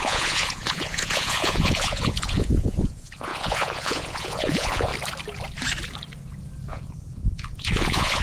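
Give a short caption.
A hooked redfish thrashing at the surface beside a kayak.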